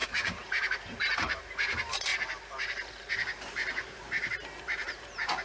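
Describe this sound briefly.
A pack of African wild dogs giving short, high twittering calls.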